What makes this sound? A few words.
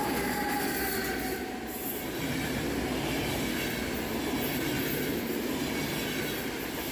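train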